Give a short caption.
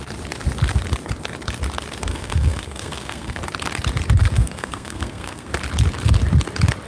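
Rain pattering on a clear plastic umbrella overhead, a dense crackle of small drop ticks on the canopy.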